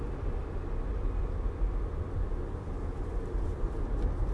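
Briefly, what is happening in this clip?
2021 Subaru Forester's 2.0-litre e-BOXER flat-four mild-hybrid drivetrain under way on a country road, with steady low tyre and road rumble.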